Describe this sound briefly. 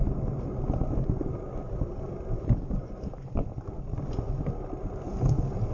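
Mountain bike rolling down a rocky dirt trail.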